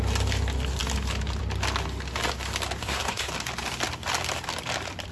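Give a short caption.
Paper crinkling and rustling in irregular crackles as it is pressed, smoothed and folded by hand over the top of an engine block to mask it for painting.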